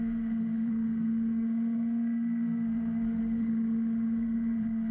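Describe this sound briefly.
Motorcycle engine running steadily at cruising speed.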